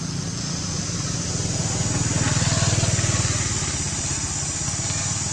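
An engine running with a low, fast, even pulse, growing louder around the middle and easing back.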